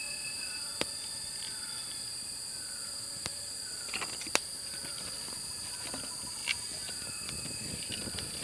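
Steady, shrill insect chorus of forest crickets or cicadas, with short falling bird whistles repeating in the background and a few sharp clicks or knocks.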